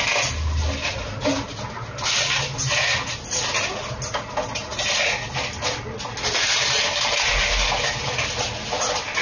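A dry Maggi instant-noodle cake being snapped and crumbled by hand into a pan: irregular bursts of crunching and crackling.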